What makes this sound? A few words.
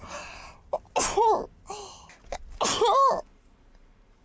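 sneeze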